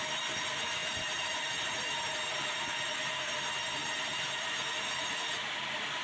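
Sawmill saw running and cutting a white meranti beam fed along a roller table: a steady whine of several high tones over a hiss. The highest part of the hiss drops away near the end.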